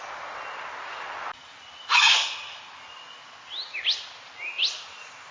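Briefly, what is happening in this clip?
Wattlebird calling.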